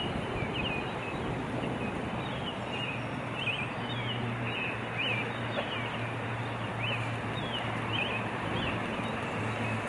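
Outdoor ambience: a steady hiss with a low hum under it, and small birds chirping in short high notes about once a second.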